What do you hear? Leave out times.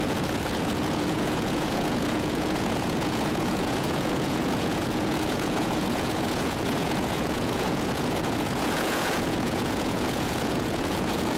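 KTM Duke 200's single-cylinder engine holding a steady high speed, with heavy wind buffeting on the microphone over a constant engine hum.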